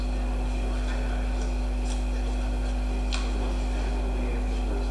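Steady low electrical hum with a few faint clicks and rustles on top.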